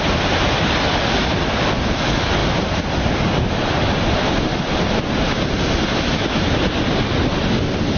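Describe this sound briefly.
Baltic Sea surf: waves breaking steadily along the shore, with wind buffeting the microphone.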